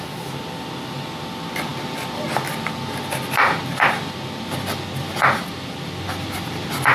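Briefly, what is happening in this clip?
Knife knocking against a wooden cutting board while slicing a chayote.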